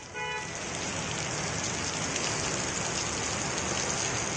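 Heavy rain pouring down on a waterlogged street, a steady hiss that swells a little after the first half second. Right at the start a vehicle horn gives two short beeps.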